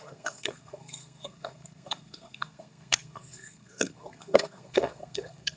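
Crunchy bites and chewing of firm mango slices, several mouths eating at once, with irregular sharp crunches; the loudest comes a little over four seconds in.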